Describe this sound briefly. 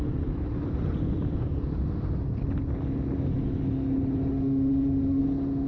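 Yamaha FZR600 inline-four engine running at steady cruising revs, under a constant rush of wind and tyre noise on gravel.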